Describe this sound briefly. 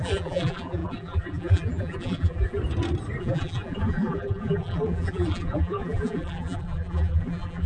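Engine and road noise from a moving road vehicle, heard from inside.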